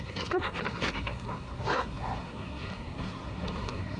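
A nine-month-old Rottweiler panting in short breaths while walking on a leash, with one louder brief sound about two seconds in.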